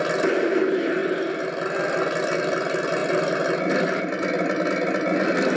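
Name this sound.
RC tank sound unit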